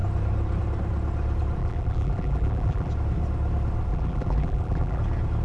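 Cessna 172's piston engine and propeller running steadily, heard from inside the cockpit as a low, unchanging drone.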